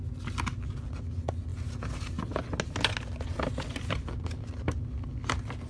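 Paper crackling and rustling in many irregular sharp ticks as a folded paper sheet is opened out and handled.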